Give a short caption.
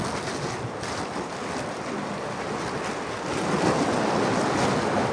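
Steady rushing noise of sea surf and wind on the microphone.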